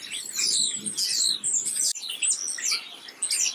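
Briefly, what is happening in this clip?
Small songbirds chirping and twittering, many quick, high, downward-sweeping chirps overlapping without a break.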